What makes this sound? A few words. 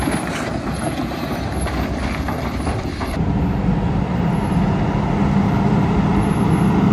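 truck engine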